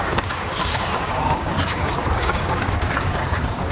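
Hockey skates scraping and carving on the ice, with scattered sharp clicks of sticks and puck, over a steady low rumble.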